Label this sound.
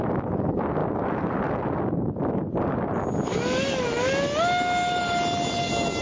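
RC jet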